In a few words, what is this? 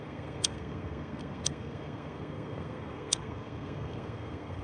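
clicks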